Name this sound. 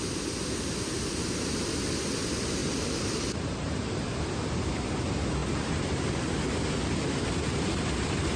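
waterfall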